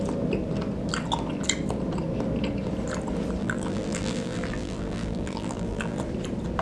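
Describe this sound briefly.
A person chewing a bite of beef tendon meatball close to the microphone.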